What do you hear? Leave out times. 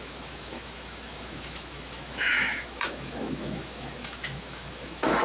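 Scattered light clicks and taps from handling the plastic and metal parts of an opened inkjet printer's carriage and paper-feed mechanism.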